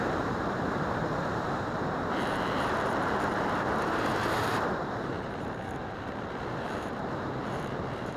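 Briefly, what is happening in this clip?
Airflow rushing over the microphone of a camera carried on a Phoenix 2000 RC electric motor glider flying in strong wind.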